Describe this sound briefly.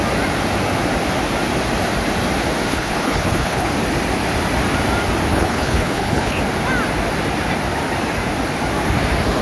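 Steady rushing noise with no speech.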